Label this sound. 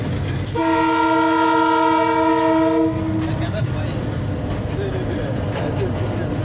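locomotive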